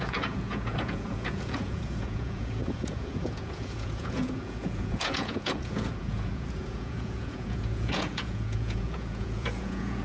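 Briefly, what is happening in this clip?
John Deere backhoe loader's diesel engine running steadily, its note swelling now and then as the hydraulics work. It is broken by several sharp knocks and clanks as the bucket handles heavy ash log sections.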